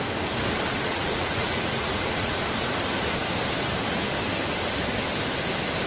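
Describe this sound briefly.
Steady rushing of a waterfall pouring onto rocks and its rocky stream, a continuous noise with no rhythm.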